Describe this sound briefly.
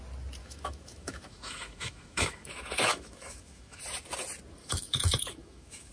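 Close-up handling sounds of nail-art work: scattered sharp clicks and short scratchy, tearing-like scrapes of small tools and materials.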